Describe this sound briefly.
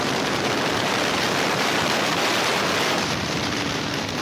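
Heavy wind noise buffeting the microphone of a Honda CBR250R at road speed, covering the motorcycle's engine.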